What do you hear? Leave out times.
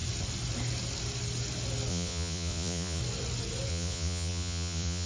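Kitchen pull-down faucet running a thin, steady stream of water into a stainless steel sink.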